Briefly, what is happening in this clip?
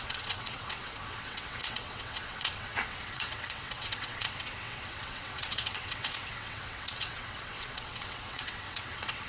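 Burning firewood crackling over a steady hiss.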